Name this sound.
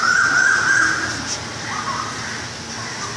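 bird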